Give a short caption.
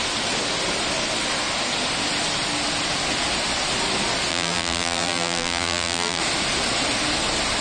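Indoor wall waterfall: water pouring and splashing down a stone-faced wall into a pool, a steady rushing hiss. A faint low hum comes and goes beneath it.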